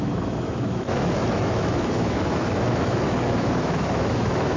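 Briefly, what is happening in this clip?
Police rescue helicopter's rotor and engine running loud and steady while it hovers over a rooftop, heard from inside the cabin at the open door. The sound dips for an instant a few times.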